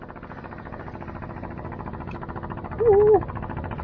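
Steady mechanical running with a fast, even pulse throughout. About three seconds in comes a brief, wavering hum from a person's voice, the loudest sound here.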